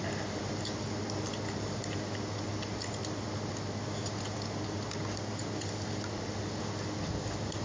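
A litter of Belgian Malinois puppies suckling at their mother, making soft irregular clicking and smacking sounds over a steady low hum.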